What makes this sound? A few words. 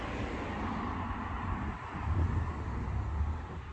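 road traffic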